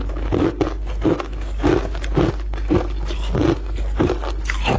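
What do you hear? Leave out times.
Close-miked crunching and chewing as a person bites into hard, crystalline pale-yellow chunks.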